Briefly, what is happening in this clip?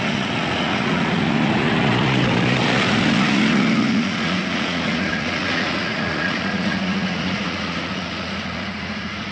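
Leopard 2 main battle tank driving past.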